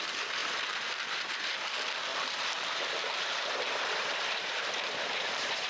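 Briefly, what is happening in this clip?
Steady crackling hiss of wind across open ice.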